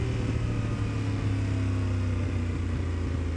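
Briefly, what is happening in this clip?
Yamaha motorcycle's engine heard from the rider's seat while riding on the open road, its pitch rising and falling repeatedly with the throttle and gears, over steady wind rush on the microphone.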